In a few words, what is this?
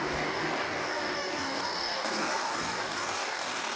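truck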